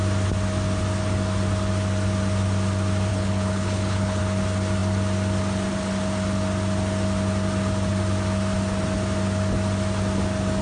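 A boat's engine running steadily at cruising speed, a constant hum, with water rushing past the hull and wind noise.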